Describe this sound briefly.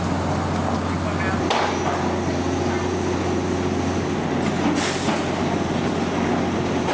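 Construction-site noise: a steady low drone of heavy machinery with a few sharp knocks.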